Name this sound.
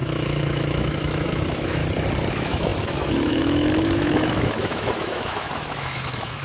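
vehicle engine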